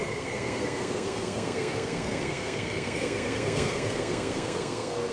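Typhoon-strength wind blowing against and through a building, heard from inside: a loud, steady rush with a high whistle that wavers in pitch and fades out and back in twice.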